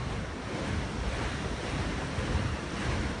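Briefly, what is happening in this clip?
Amtrak train led by an ACS-64 electric locomotive passing at speed close by: a loud, steady rush of air and wheel noise on the rails, with wind buffeting the microphone.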